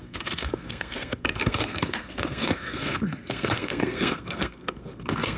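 Foil-lined backpacking meal pouch crinkling as it is held open, while a spoon scrapes and stirs the still-watery rehydrated rice, beans and chicken inside, making irregular crackles and clicks.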